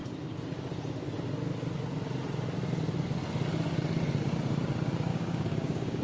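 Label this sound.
engine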